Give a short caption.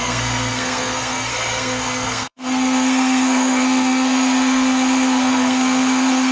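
Electric countertop blender running, puréeing tomatoes into a smoothie.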